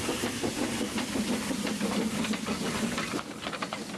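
762 mm gauge C2 class 0-8-0 steam locomotive moving off slowly with its cylinder drain cocks open: a loud steam hiss with a rapid pulsing beat and sharp knocks, easing off about three and a half seconds in.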